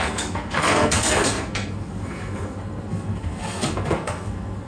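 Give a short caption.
Stainless steel trays and pans being handled.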